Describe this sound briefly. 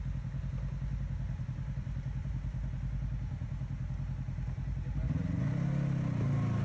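Side-by-side UTV engine running steadily at low speed.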